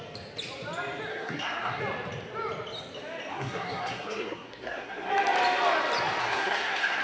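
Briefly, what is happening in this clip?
A basketball bouncing on a hardwood gym floor, with sharp knocks scattered through, over a continuous mix of crowd and player voices that echo in a large gymnasium.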